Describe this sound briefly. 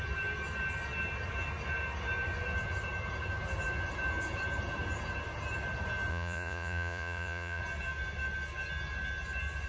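Two-car CAF light rail train rumbling through a grade crossing while the crossing signal bells ring steadily.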